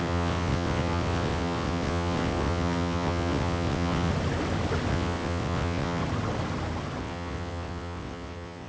Very Hot weather, Small streams
Zoom H2n MS+XY
Hualien County, Taiwan, 28 August 2014, 09:10